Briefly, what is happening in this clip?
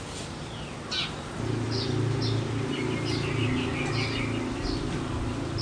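Sparrows chirping: repeated short high chirps.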